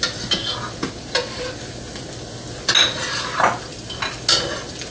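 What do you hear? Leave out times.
Bread slices frying in a wok with a steady faint sizzle, while a spatula clicks and scrapes against the pan as the slices are turned.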